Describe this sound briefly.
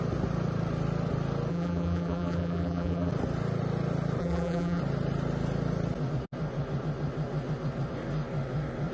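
Westwood S1300 ride-on mower's engine running steadily while driving.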